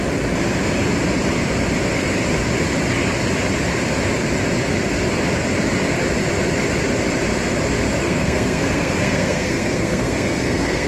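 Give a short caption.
Airbus A380's Rolls-Royce Trent 900 turbofan engines running steadily at low power close by: a loud, even rush of jet noise.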